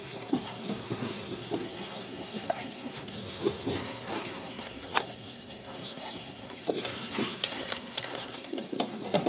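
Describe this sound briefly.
Crowd ambience: a low murmur of many people, with a few light clicks and knocks and birds calling.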